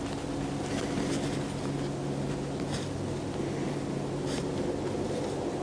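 Distant Kawasaki BK117 C-1 helicopter hovering: a steady low drone with a few level hum tones. A few faint clicks and scratches sit over it, the strongest about a second in.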